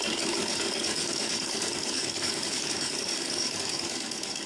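Sewing machine running at a steady pace, its needle stitching rapidly through two layers of fabric to sew a seam.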